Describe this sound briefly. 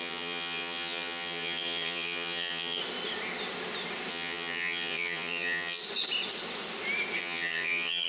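Steady hum of a mass of honeybees around an opened hive, the bees crowding out onto the hive front. Birds sing in short bursts over it, in three spells.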